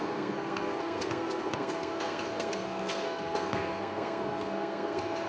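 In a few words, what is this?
football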